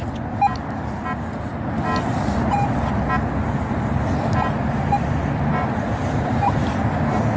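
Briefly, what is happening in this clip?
Metal detector sounding short target beeps as the coil is swept over grass.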